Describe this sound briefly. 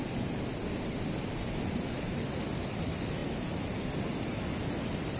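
Fast, silty mountain river rushing over rocks: a steady, even sound of white water.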